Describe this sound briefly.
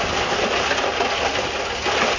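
Bulldozer's diesel engine running under load while its blade pushes rock fill, with a dense crunching and grinding of rock over the engine.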